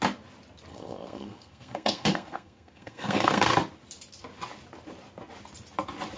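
Packing tape on a cardboard shipping box being cut with a key and the box flaps torn open: a sharp click near the start, a few knocks and scrapes, and a loud rasp of tape tearing from cardboard about three seconds in, followed by lighter rustles and taps of cardboard.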